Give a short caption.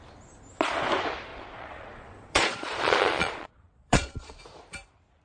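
Several .357 Magnum revolver shots from a Taurus Tracker 627, each a sharp report with a long echoing tail, as the same shot is shown again from other angles.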